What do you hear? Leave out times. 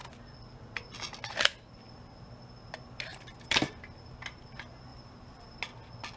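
Irregular sharp clicks and taps of small pistol parts and hand tools being picked up and set down on a work table, over a faint steady high tone.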